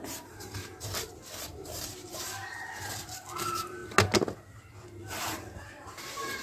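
A small metal knife scraping dry mud crumbs across a hard mud-plastered floor in short rasping strokes, then crumbs swept together by hand. There is a single sharp knock about four seconds in.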